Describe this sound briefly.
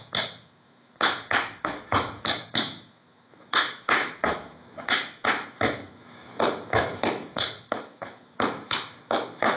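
Tap shoes on a wooden stage floor: an unaccompanied tap combination of brushes, toes, heels and scuffs, sharp metal taps in quick runs broken by brief pauses.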